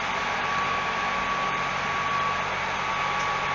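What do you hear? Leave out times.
A steady low mechanical hum with a thin high tone.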